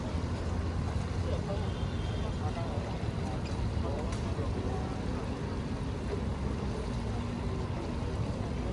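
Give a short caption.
Steady street-stall ambience: hot oil bubbling around large battered chicken cutlets in an open deep fryer, mixed with passing road traffic and background chatter.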